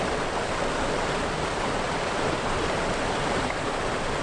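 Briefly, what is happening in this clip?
Small waterfall and rocky stream: a steady, loud rush of falling and running water.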